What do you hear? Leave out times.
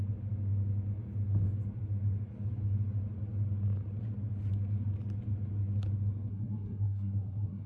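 Steady low electrical hum.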